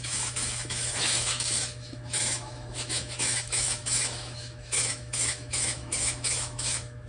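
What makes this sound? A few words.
spray can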